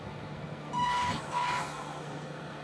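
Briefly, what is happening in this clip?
RC boat's propeller motor, salvaged from an RC plane, whining in three short throttle bursts.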